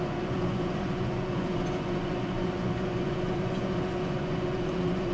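Kubota tractor engine running steadily with a constant hum, heard from inside the cab as it works in the hay field.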